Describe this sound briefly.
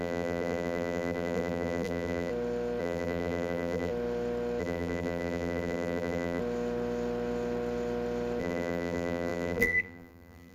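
Opened Philco microwave oven running with a steady hum.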